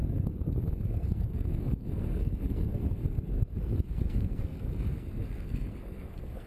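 Wind buffeting the microphone of a camera carried by a skier moving downhill: a loud, unsteady low rumble that eases off a little near the end.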